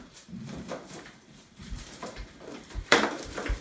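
Handling noise: light knocks, rustles and low thuds as things are moved about, with a sharper knock about three seconds in.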